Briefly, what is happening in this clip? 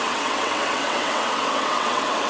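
ILIFE LL-306 (X500) robot vacuum cleaner starting up and running steadily, its suction motor and brushes going as it cleans a tiled floor.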